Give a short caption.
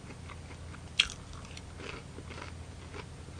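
A person biting and chewing a fried cheese ball with the mouth close to the microphone: a scatter of small crunchy clicks.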